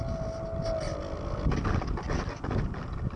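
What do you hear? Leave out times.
Electric motor and propeller of an RC Super Cub plane whining steadily in flight, the pitch wavering slightly.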